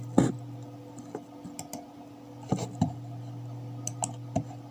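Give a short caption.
Computer mouse buttons clicking, scattered single clicks and some quick pairs, over a steady low hum.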